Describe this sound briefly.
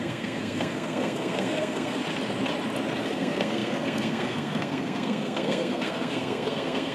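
OO gauge model locomotive running along the layout's track: a steady whir of its electric motor and wheels on the rails.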